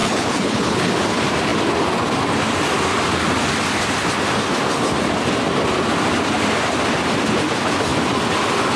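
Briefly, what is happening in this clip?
Tank cars of a freight train passing close at speed: a steady rumble and clatter of steel wheels on the rails.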